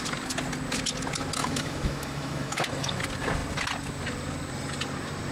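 Long-reach demolition excavator working a building with its crusher attachment: a run of sharp clanks and crunches of concrete and metal, loudest about two and a half and three and a half seconds in, over the steady hum of the excavator's engine.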